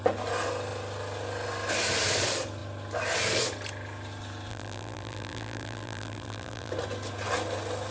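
Electric coconut meat grinder running with a steady motor hum. Bursts of rasping grinding come about one and a half seconds in, again soon after, and near the end, as coconut meat is shredded into powder.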